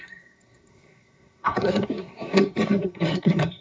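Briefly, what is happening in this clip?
Kitchen handling noises: a short rustle.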